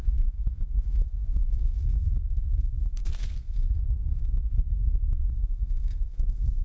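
Wind buffeting the microphone as a heavy low rumble, with scattered crackles and rustles of dry brush and footsteps underneath; a brief rustling hiss about halfway through.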